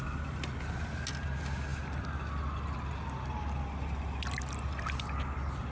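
An emergency vehicle's siren wailing, its pitch slowly rising and falling, over a steady low rumble with a few light clicks.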